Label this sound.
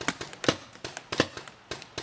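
paintball marker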